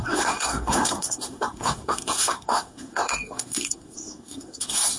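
Eggs being cracked against a glass mixing bowl and their shells pulled apart over it: a string of light, irregular clicks and taps, with a short pause a little past the middle.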